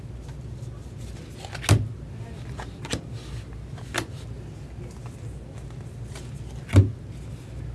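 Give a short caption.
A stack of Bowman Chrome baseball cards being flipped through by hand, card by card.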